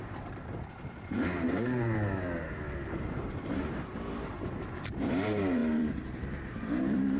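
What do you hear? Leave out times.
Off-road vehicle engine running on a trail, its pitch repeatedly rising and falling as the throttle is worked, over a steady rumble.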